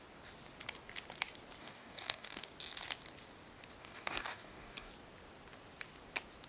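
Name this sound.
foil wrapper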